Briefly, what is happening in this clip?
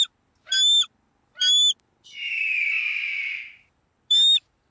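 A sequence of animal calls. First come two runs of short, high-pitched bird calls, four or five in each run. A long rasping, pulsing call follows.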